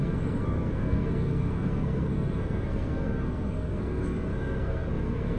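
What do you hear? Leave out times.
Diesel truck engine running steadily, a low, even sound with no breaks.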